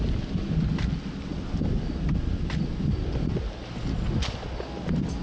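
Wind and handling rumble on an action camera's microphone, with irregular low thumps and scattered sharp clicks as the angler moves and tugs at a snagged fishing line.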